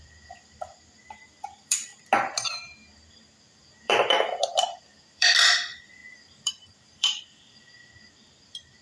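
Tableware clinks and taps: a metal spoon knocking on a glass chili garlic jar, a glass bowl and a balut's eggshell. There are a handful of sharp strikes, the loudest clustered in the middle.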